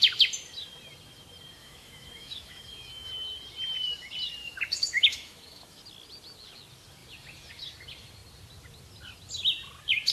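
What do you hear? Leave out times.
Common nightingale singing.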